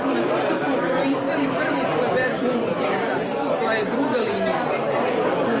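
Speech throughout: a woman talking, over a background of room chatter.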